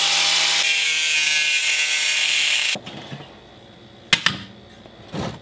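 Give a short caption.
Makita angle grinder with a cutoff wheel cutting painted sheet steel from a 55-gallon drum.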